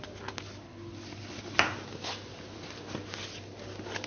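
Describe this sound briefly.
Hands working over fabric trousers and bodies shifting on a foam exercise mat during an assisted leg stretch: soft rustling with a few short sharp clicks.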